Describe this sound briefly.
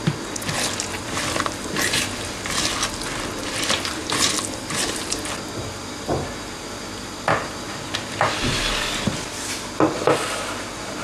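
Silicone whisk stirring grated carrots through a wet, oily mixture in a plastic bowl, with wet squishing and scraping.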